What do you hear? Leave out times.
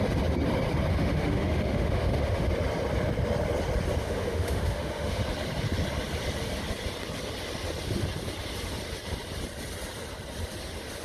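Two-car Class 156 diesel multiple unit passing slowly, its underfloor diesel engines rumbling and its wheels clicking over rail joints.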